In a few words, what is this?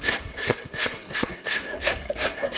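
card scraper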